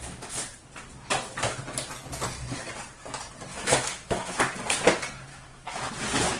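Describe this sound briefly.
Hands opening an Upper Deck Trilogy hockey card box and handling its packs and cards: crinkling and rustling of wrapper, cardboard and card stock, with scattered clicks and taps coming in irregular bursts.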